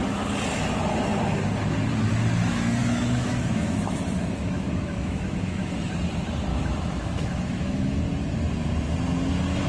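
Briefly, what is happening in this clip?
Vehicle engine and road noise while travelling: a steady low engine note that drifts gently up and down in pitch.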